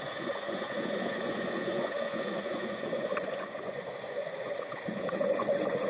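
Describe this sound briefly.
Underwater sound picked up by a diving camera.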